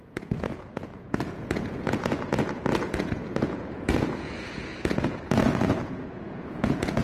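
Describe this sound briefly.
Fireworks going off overhead.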